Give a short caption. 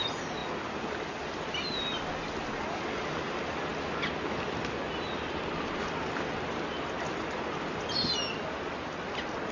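Steady outdoor ambience like water and distant murmur.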